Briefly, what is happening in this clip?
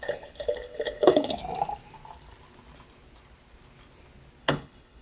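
Thick blended smoothie pouring from a blender jar into a glass, a soft gurgle whose pitch rises as the glass fills.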